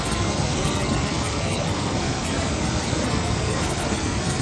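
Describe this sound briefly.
Steady rushing of a boulder-cascade waterfall, foaming water pouring over rocks at high spring flow.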